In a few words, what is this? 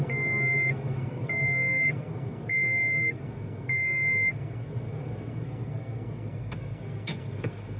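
seat belt chime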